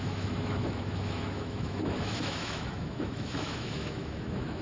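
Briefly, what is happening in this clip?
A motor tender's engine running at a steady low hum while chop slaps against the hull, with wind on the microphone.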